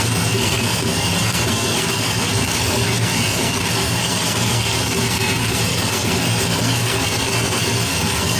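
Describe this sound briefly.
Bathtub filling: a thin stream from a wall-mounted spout pouring steadily into the deep water already in the tub.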